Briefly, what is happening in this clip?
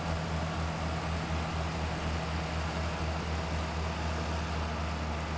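John Deere 55-series tractors' six-cylinder diesel engines pulling multi-furrow ploughs under load.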